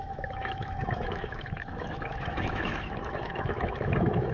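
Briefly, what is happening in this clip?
Underwater sound through a camera housing while a diver swims.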